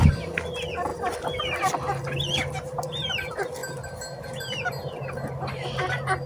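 Chickens clucking softly, with frequent short high chirps and calls scattered throughout.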